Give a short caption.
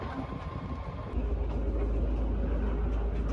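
Passenger train running along the track: a steady rumble with occasional clicks of the wheels on the rails.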